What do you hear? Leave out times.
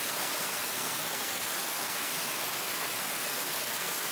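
Steady rushing of a garden stream cascading over rocks.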